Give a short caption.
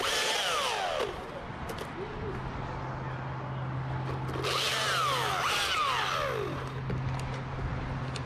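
Climbing rope pulled through a tree climber's rope system in four bursts, each a hiss with squeaky whines that fall in pitch.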